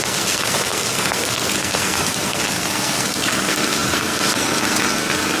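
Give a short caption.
Light rain falling on dry leaves and brush: a steady patter with many separate drop taps scattered through it.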